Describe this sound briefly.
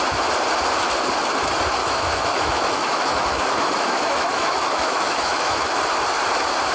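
Strong whirlwind winds rushing, loud and steady without a break.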